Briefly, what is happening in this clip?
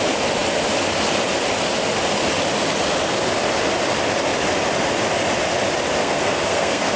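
Heavy rain pouring down, a loud steady hiss.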